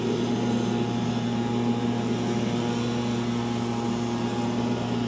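A steady, even hum made of several unchanging pitched tones, fading in at the start and holding level throughout.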